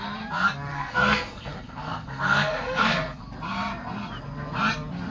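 Domestic geese honking, a run of short calls repeating every half second or so, several overlapping.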